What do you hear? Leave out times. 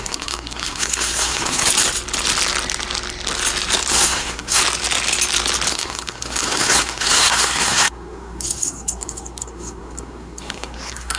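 Metal key blanks clinking and tapping against each other and the metal pegboard hooks as they are handled and hung up, with the rustle of plastic key-blank bags.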